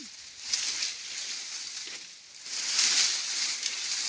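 Dry bean plants and pods rustling and crackling as they are handled during picking, in two louder swells.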